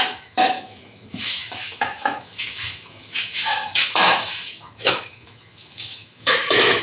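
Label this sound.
spoon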